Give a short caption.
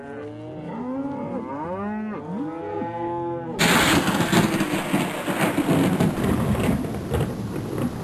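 Cattle mooing, several drawn-out calls one after another.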